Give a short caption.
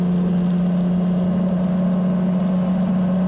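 Motorcycle engine accelerating away.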